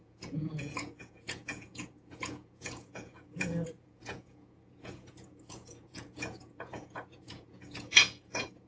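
Eating at the table: irregular clicks and taps of forks and a knife on foil pans and plates, mixed with chewing, with a louder cluster of clicks near the end.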